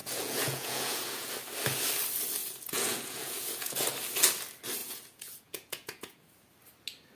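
Hands stirring a dry mix of grains, seeds and pellets in a plastic tub: a continuous rustling and rattling of the grains for about five seconds, thinning out into a few light clicks near the end.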